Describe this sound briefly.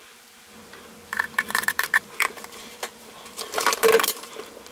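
Hand-held stick blender running in a bowl of cold process soap batter, first in a stuttering run of short pulses.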